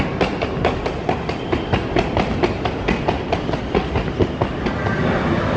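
Rhythmic clacks of walking on a hard terminal floor, about two or three a second, that stop about five seconds in and give way to the steady hum of a large terminal hall.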